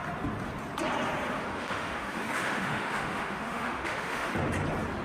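Ice hockey play on a rink: a steady wash of skating and rink noise, broken by three sharp cracks of sticks and puck, about a second in, halfway through and near the end, the last with a low thud like the puck or a player hitting the boards.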